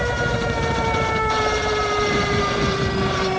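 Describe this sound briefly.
A sustained droning tone, rich in overtones, from the film's soundtrack.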